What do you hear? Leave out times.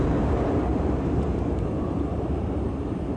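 An MTR M-Train electric multiple unit rolls through an underground station without stopping, a steady rumble of wheels and motors behind platform screen doors.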